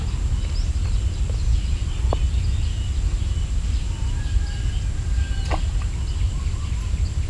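Outdoor ambience: a steady low rumble with faint, scattered bird chirps and two brief clicks.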